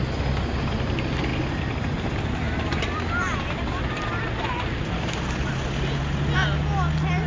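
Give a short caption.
Street ambience.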